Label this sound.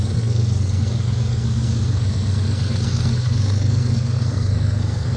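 diesel locomotive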